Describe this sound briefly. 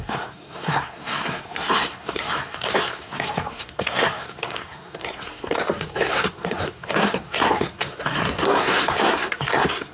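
Wooden spoon stirring thick, hot tapioca-starch batter in a plastic bucket, scraping the sides and bottom in quick, irregular strokes as sugar is worked in to dissolve.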